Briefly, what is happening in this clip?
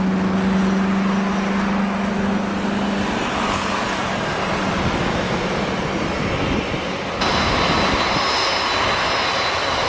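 Jet engines of a Boeing 767 freighter taxiing at low thrust: a steady rushing noise with a high whine.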